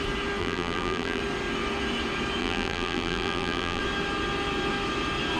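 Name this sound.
electric train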